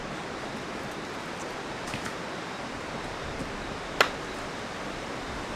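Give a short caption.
Steady rush of a shallow mountain stream running over stones.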